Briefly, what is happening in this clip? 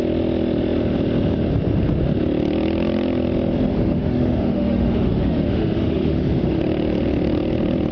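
A 450-class sport quad's engine running hard throughout, its pitch rising and falling again and again as the throttle is worked while riding on sand.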